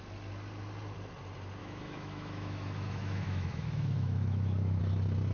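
A motor vehicle's engine running close by as a low, steady hum that swells about three and a half seconds in and eases off near the end.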